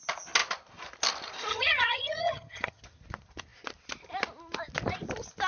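A child's high voice making wordless sounds, with a wavering squeal about one and a half seconds in, among scattered clicks and knocks.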